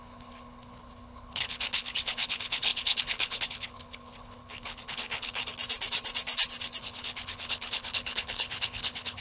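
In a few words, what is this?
sandpaper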